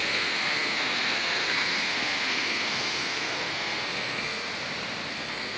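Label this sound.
rushing water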